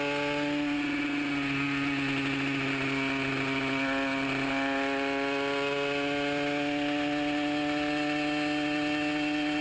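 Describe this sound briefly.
Kawasaki KR150 two-stroke single-cylinder engine under hard acceleration, recorded onboard.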